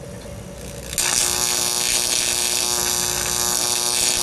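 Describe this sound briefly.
High-voltage arc from a 12,000-volt neon sign transformer.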